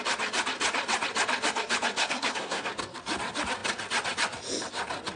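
Horseradish root rubbed up and down a stainless-steel box grater: quick, regular rasping strokes.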